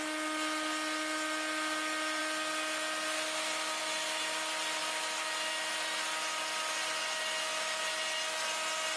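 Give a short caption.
Router spindle of a homemade CNC milling machine running steadily while its bit mills a groove in a wooden board: a constant high motor whine over the rasping noise of the cut.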